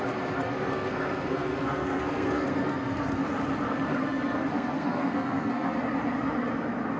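Three-rail O-gauge model freight train rolling past close by, a steady rumble of metal wheels on metal track with a faint steady hum in it that stops about two and a half seconds in. The rumble grows a little louder near the end.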